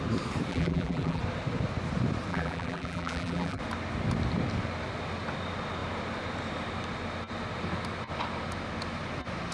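Steady road traffic noise: a low, even rumble of vehicles, more uneven in the first few seconds and steadier after, with a few faint clicks.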